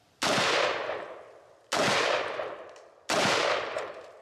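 Three rifle shots from a scoped rifle, about a second and a half apart, each a sharp crack followed by a long echo that dies away; a fourth shot begins right at the end.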